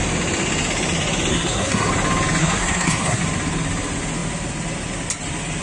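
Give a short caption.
A small engine-type machine running steadily with a fast rattle.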